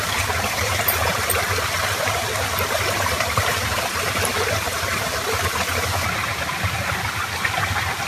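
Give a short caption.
A small creek trickling.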